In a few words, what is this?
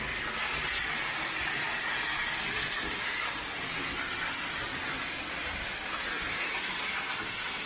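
waterfall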